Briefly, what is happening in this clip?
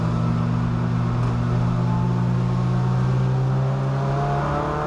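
VW Golf race car's engine heard from inside its stripped cabin, running hard under load.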